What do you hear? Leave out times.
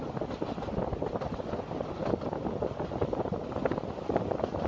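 Narrow-gauge railway carriage running along the track: a steady rumble with many irregular small clicks and rattles from the wheels and coachwork.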